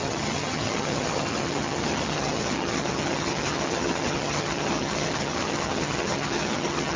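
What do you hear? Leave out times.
A swollen creek running high and fast.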